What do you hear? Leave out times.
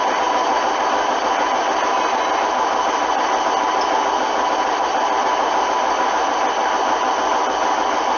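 Hoover front-loading washing machine running an A59 30 °C wash, its motor giving a steady whine, with a few brief knocks.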